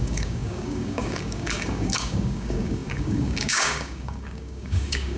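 Close-miked mouth chewing a soft piece of baked pumpkin, with wet clicks and smacks scattered throughout. A louder, short rush of noise comes about three and a half seconds in.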